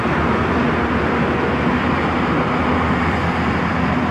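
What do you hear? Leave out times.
Twin ALCo WDM-3A diesel locomotives running in the distance.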